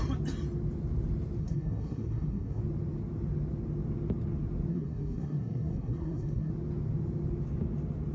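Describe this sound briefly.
Steady low rumble and hum inside the cabin of an Airbus A330-900 taxiing, its Rolls-Royce Trent 7000 engines at idle.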